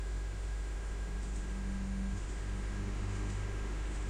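A few faint computer mouse clicks at irregular intervals as checkboxes are unticked, over a low steady hum of room tone.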